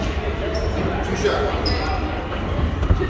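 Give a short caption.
Basketball bouncing on a hardwood gym floor, with a few short high sneaker squeaks over steady gym chatter.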